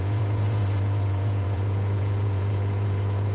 Sound effects > Objects / House appliances
Sennheiser MKE600 P48, no filter. Weather : Processing : Trimmed in Audacity. Notes : Microwave was empty.
beep, buzz, buzzing, close, closing, dial, door, FR-AV2, Hypercardioid, micro-wave, microwave, MKE-600, MKE600, open, opening, rotary-dial, Sennheiser, Shotgun-mic, Shotgun-microphone, Single-mic-mono, Tascam, turned-on